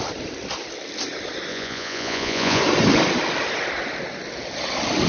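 Small sea waves breaking and washing up a pebble beach. The surf swells twice, about two and a half seconds in and again near the end.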